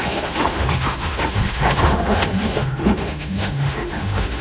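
Two large dogs, a Newfoundland and a French mastiff, play-fighting: dog vocalizations mixed with many short scuffs and crunches of paws scrabbling on gravel.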